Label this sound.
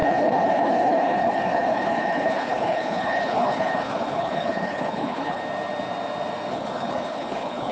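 stove fan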